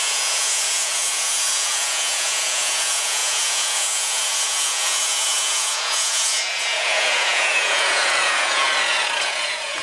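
Circular saw cutting through a 3/4-inch scrap board: a loud, steady blade-in-wood noise. From about seven seconds in, the pitch falls away steadily.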